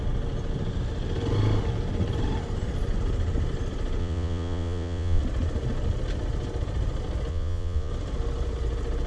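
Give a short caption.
Zontes X1 350's single-cylinder engine running steadily during a ride.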